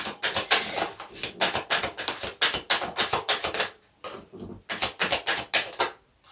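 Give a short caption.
A deck of oracle cards being shuffled by hand: a dense, rapid clicking of cards flicking against each other, in three bursts with short pauses between.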